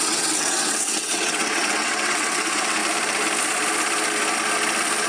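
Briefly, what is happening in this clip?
A small engine running steadily.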